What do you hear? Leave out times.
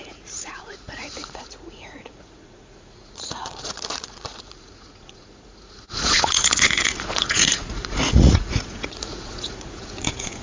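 A crunchy snack being bitten and chewed close to the microphone.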